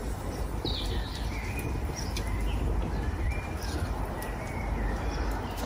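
Sausages sizzling faintly on a gas barbecue grill. Birds chirp briefly several times over it.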